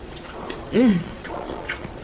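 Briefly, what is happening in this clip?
Close-miked chewing of a bite of sausage: scattered wet mouth clicks and smacks.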